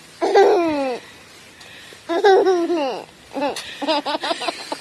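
A toddler laughing in three high-pitched bouts: a falling squeal, a second laugh, then a quick run of giggles near the end.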